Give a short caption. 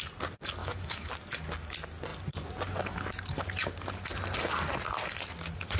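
Close-up eating sounds of pan-fried pork large intestine being bitten and chewed: a dense, irregular run of sharp clicks and crunches, over a steady low hum.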